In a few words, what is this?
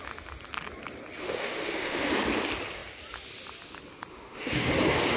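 sea waves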